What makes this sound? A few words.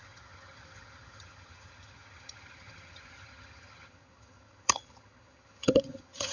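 knife chopping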